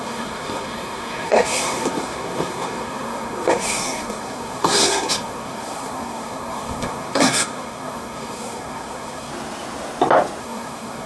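Kitchen utensils and dishes knocking and clinking: about five separate sharp knocks a couple of seconds apart, some of them a short double clatter, over a quiet background.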